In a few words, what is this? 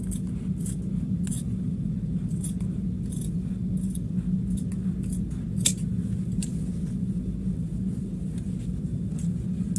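scissors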